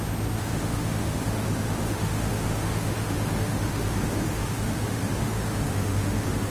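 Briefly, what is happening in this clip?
Automatic tunnel car wash running: a steady hiss of water jets and spinning cloth brushes over the hum of motors and pumps.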